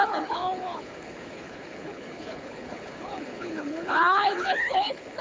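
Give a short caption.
Shallow river flowing over rocks, a steady rushing.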